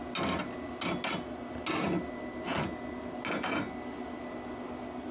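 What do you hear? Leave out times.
Sharp metal clinks and knocks as a steel adapter plate and hand tools are handled and shifted on a workbench.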